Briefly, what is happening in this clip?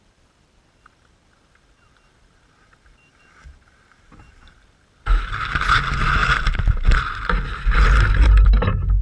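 Near quiet with a few faint ticks.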